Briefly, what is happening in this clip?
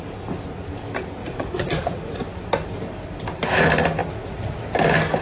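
A food dehydrator being handled: three clicks, each with a short high beep, as its control buttons are pressed.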